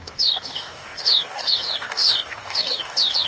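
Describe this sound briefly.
Kecial kuning (yellow white-eyes) giving fast, busy ciak-ciak chatter: a dense run of quick, downward-slurred chirps over a steady trickle of running water.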